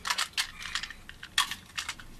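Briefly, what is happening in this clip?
Irregular light clicks and taps of a plastic infrared beam sender unit being handled and fitted in place by hand.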